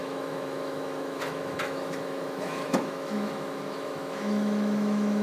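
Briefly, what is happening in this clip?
CNC turning lathe running, a steady machine hum of several held tones.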